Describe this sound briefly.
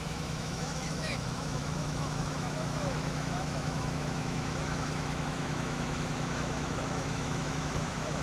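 A steady low engine hum, like a vehicle idling.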